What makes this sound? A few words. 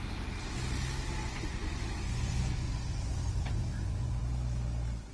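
diesel engine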